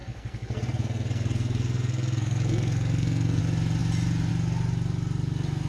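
A small engine running steadily with a fast even pulse. It grows louder about half a second in and eases off slightly near the end.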